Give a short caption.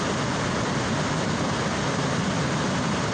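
Reservoir water overflowing a dam: a steady, unbroken rush of falling water.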